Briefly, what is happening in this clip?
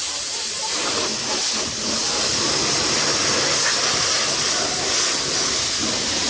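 High-pressure plunger-pump car washer spraying a jet of water: a steady hiss.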